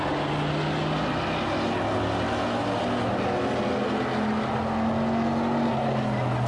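Hobby stock race cars' engines running hard as the cars race around the oval, several engine notes overlapping, with pitches that rise and shift as the cars accelerate out of the turns.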